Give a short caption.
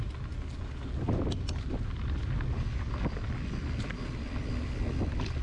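Wind buffeting the microphone of a camera carried on a moving bike, a steady low rumble, with tyres running over a dirt trail and scattered clicks and rattles from the bike and the trail.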